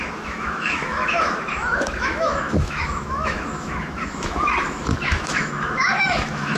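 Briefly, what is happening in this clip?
Children's voices, faint and indistinct, calling and chattering, with scattered clicks and rustles of footsteps on a woodland path.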